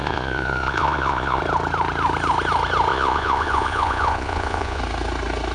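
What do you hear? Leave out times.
Police helicopter flying low overhead, its rotor and engine making a steady drone. Over it a siren gives two slow rising-and-falling wails.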